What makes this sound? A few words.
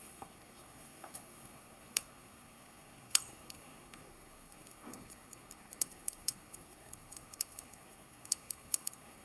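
wristwatch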